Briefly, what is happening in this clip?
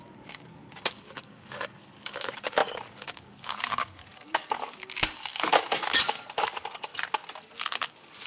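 Glass of a fluorescent tube cracking and crunching as a man bites off and chews pieces of it.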